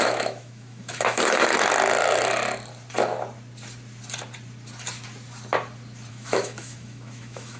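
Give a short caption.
Coiled-spring doorstop being pawed and bitten by a puppy: a series of sharp twangs and clicks, with a few longer buzzing boings, over a steady low hum.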